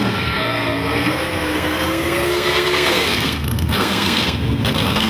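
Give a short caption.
Small-block V8 drag-car engines revving, the pitch rising and falling in repeated blips.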